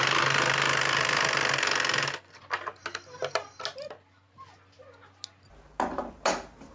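Singer sewing machine running steadily as it stitches a strip of cotton fabric, stopping abruptly about two seconds in. After that come scattered clicks and rustles as the fabric is handled, with a couple of short louder sounds near the end.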